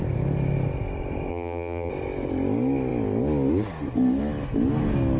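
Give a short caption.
Enduro dirt bike engine revving and blipping under constant throttle changes as it is ridden over rough offroad terrain, its pitch rising and falling.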